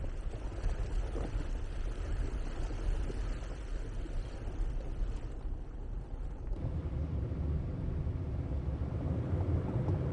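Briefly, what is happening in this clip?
A car driving over a rough, rocky gravel road with a shallow stream ford.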